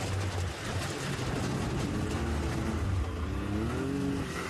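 Side-by-side UTV engine running under throttle with a steady low rumble. Its pitch rises and falls a few times in the second half as the driver works the throttle.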